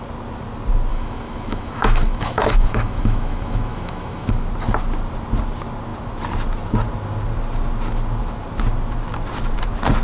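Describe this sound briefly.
Hands shaping a polymer clay cane on a paper-covered table: scattered sharp knocks and taps with soft handling rustles in between.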